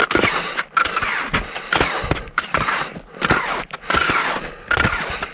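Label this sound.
footsteps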